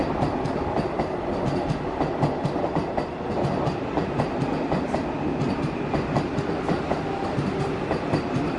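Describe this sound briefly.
Vande Bharat Express electric multiple-unit train rolling along the platform, its wheels clicking over the rail joints in a fast, steady clatter.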